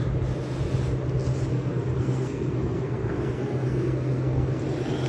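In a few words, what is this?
machinery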